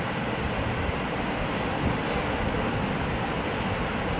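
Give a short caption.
Steady background noise, with a few faint short taps spread through it.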